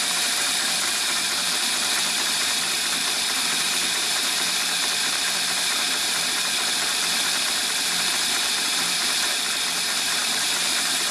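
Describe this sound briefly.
Three-phase motor on a VFD, driving a mini lathe spindle through a V-belt and stepped pulleys and running steadily at speed.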